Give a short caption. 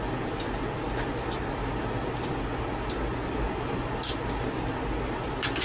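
Utility knife trimming excess FEP film around the edge of a resin vat frame: scattered light scratches and snicks of the blade on thin plastic film.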